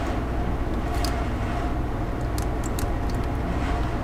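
Steady low background hum with a few faint, short clicks scattered through, from a computer keyboard and mouse as shortcut keys are pressed.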